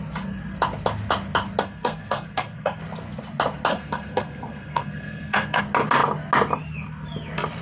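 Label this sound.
spoon stirring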